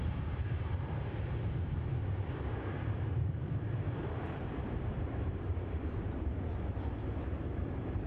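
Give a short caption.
Boeing 747-400's four turbofan engines at takeoff thrust as the jumbo jet rolls, lifts off and climbs away: a loud, deep jet rumble.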